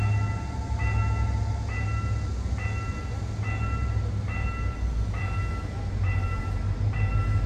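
Railway level-crossing warning bell ringing in even strokes, a little more than one a second, over the low rumble of a train running through the crossing.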